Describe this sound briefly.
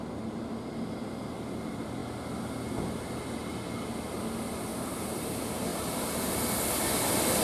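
A JR Freight EF210 electric locomotive hauling a container freight train approaches and passes.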